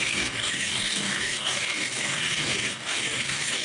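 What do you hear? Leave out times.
Angle grinder with a thin cutoff wheel cutting slots around a rusted cast-iron VW Beetle brake drum to cut out its hub.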